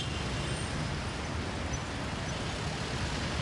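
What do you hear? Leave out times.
Busy road traffic around a city roundabout: a steady rumble of car, truck and motorcycle engines and tyres. A few short high-pitched sounds come through it now and then.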